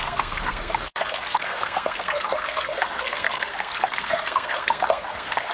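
Water trickling and babbling like a small stream, a dense run of small gurgles and drips, with a brief dropout about a second in.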